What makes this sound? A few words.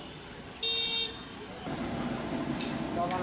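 vehicle horn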